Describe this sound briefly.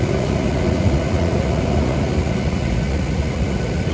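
Cabin noise of a Southwest Airlines Boeing 737 taxiing.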